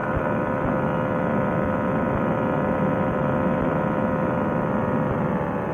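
Paramotor trike engine and propeller running at a steady cruise drone in flight, heard through a helmet Bluetooth headset microphone that cuts off the upper range and makes it sound muffled.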